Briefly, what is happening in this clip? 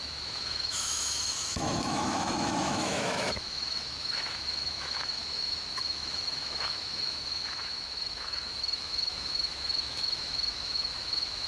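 Crickets chirping in a steady high, pulsing trill, over a wood fire crackling and popping in a fire pit as dry, seasoned firewood burns hard.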